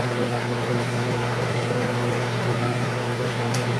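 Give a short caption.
Steady machine hum in a small room: a low drone with two steady higher tones over a light hiss.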